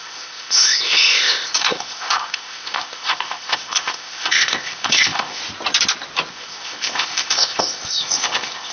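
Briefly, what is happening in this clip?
Hammer blows on steel.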